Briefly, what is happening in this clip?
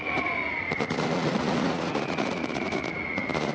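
Fireworks crackling densely with many sharp pops from low-level effects, without deep booms.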